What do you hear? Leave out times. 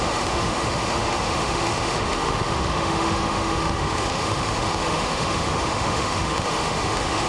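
Champ kart engine running at constant high revs, recorded from a camera mounted on the kart: a loud, even drone whose pitch holds steady, with rushing noise underneath.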